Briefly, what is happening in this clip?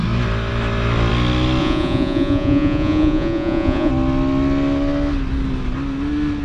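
Bajaj Pulsar NS200's single-cylinder engine pulling the bike along, its note rising and falling over and over as the throttle is opened and closed.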